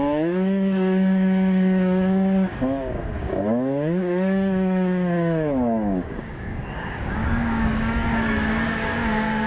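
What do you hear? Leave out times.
Motocross bike engine at racing speed, heard from on the bike: a steady, high engine note whose revs drop and climb again several times.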